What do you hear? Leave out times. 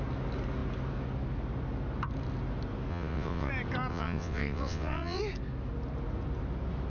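New Holland CX combine's diesel engine idling steadily, with a couple of sharp metal clicks as the corn header's drive shafts are connected.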